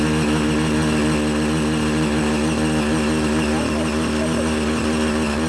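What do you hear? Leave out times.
Ching Yee CY80 mini power tiller's small petrol engine running steadily under load, its rotary tines churning loose red clay.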